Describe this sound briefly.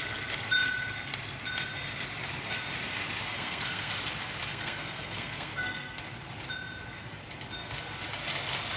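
Lionel toy train running on tinplate track, a steady motor and wheel rumble.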